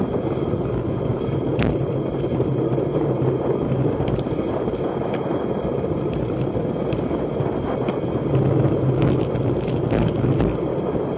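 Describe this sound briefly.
Steady rush of wind over a bike-mounted camera's microphone, mixed with tyre roar, on a road-bike descent at close to 40 mph, with scattered sharp knocks throughout.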